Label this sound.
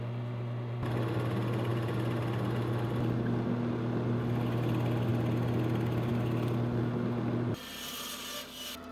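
power tools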